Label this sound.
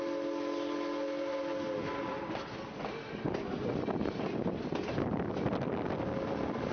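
train whistle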